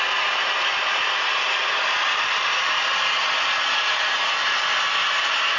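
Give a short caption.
Model train running along the track.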